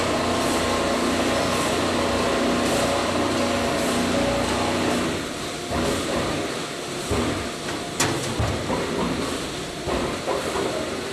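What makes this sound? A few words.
meat mixer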